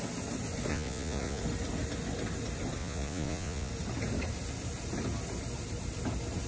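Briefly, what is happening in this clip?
North Shore Line interurban electric cars rolling past close by.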